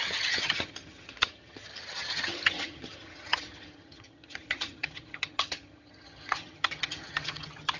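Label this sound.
RC car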